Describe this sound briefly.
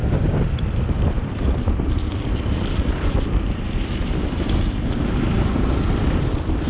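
Bajaj Pulsar NS motorcycle engine running on the move.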